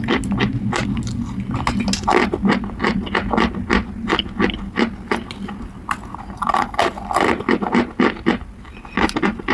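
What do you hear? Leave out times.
A thick disc of white chalk being bitten and chewed: a run of sharp, dry crunches and crackles coming in irregular clusters.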